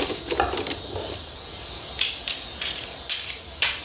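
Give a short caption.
Corner poles of a portable shower frame being pulled out and laid into a hard plastic tub: a scattered series of light clicks and knocks, with a steady high hiss behind them.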